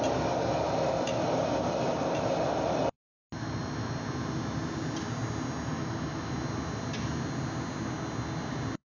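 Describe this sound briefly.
Steady, loud roar of a commercial wok range's gas burner, with the occasional light scrape of a metal spatula in the wok. The roar cuts out briefly several times and comes straight back.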